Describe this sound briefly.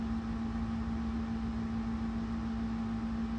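Steady background hum: one constant low tone over faint hiss, with no distinct events.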